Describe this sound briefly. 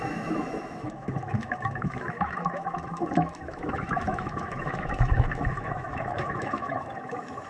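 Underwater sound of a scuba diver breathing through a regulator: continuous gurgling of exhaled bubbles.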